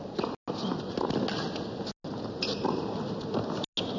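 Tennis serve and rally on a hard court: a string of sharp racket-on-ball strikes and ball bounces, about five in four seconds, over a low, steady crowd hush.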